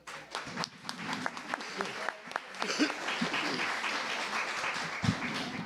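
Audience applause in a hall: a few scattered claps at first, building about halfway through into steady applause from many hands, then dying away near the end.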